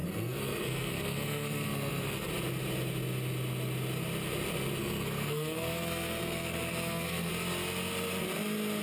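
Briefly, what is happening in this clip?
Ginetta GT5 race car's engine heard from inside the cockpit.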